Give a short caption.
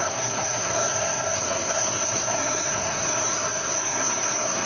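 Vertical milling machine cutting a slot in a nut with a slot drill: a steady machine hum with a high-pitched whine that drops out and comes back several times.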